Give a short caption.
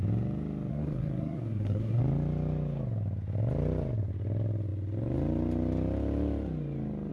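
Polaris RZR side-by-side's engine revving up and down in repeated throttle blips as it crawls up rock ledges.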